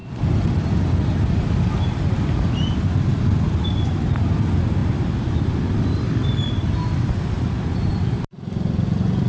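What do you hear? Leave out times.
Motorcycle traffic passing on a wet street: a steady low rumble of small engines and tyres, broken by two short gaps.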